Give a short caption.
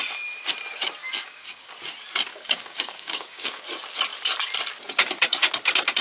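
Hand hoes chopping and scraping into a hard, dry clay wall: many sharp strikes from two diggers working at once.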